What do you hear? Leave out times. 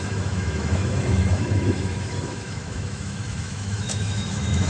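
Passenger train coaches rolling past as the train pulls out, the wheels rumbling on the rails.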